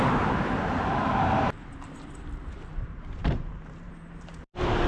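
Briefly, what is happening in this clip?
Car and road noise in edited cuts.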